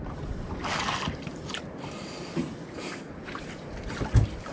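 Water sloshing against a small boat's hull with wind noise, and a single heavy thump on the hull near the end.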